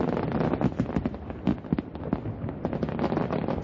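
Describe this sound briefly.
Aerial fireworks display.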